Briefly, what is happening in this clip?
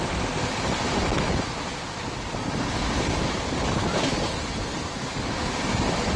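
A passenger train running along the track, heard from on board: a loud, steady rumble and rush of wheels on rails, with occasional knocks.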